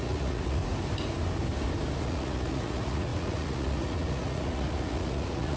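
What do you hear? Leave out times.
Steady low rumbling background noise, even throughout.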